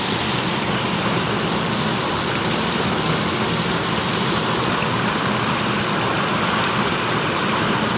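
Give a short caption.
Steady rush and splash of a fountain's falling water, with a low steady rumble beneath it.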